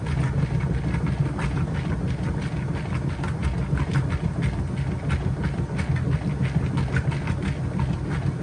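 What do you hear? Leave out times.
Kenmore 80 Series top-load washing machine agitating a small load of whites in the wash stage of a heavy duty cycle: a steady low motor hum with water sloshing and small irregular clicks.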